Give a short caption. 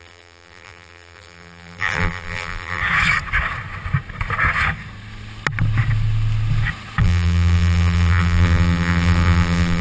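Outboard motor of a Zodiac inflatable running with water rushing and splashing along the hull.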